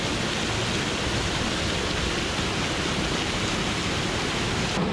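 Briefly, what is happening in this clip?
Waterfall rushing steadily, its tone shifting a few times.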